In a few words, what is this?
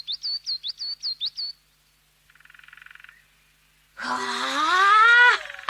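bird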